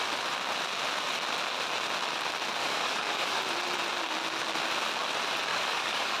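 Heavy rain falling steadily on foliage, an even hiss with no let-up.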